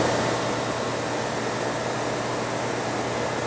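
Steady hum and noise of running industrial plant machinery, with a constant low tone under an even hiss.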